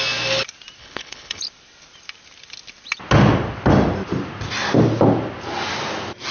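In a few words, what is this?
power saw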